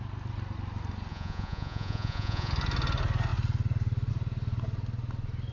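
A motorcycle approaching and passing close by, loudest about two and a half seconds in and then fading, over a steady low pulsing engine drone.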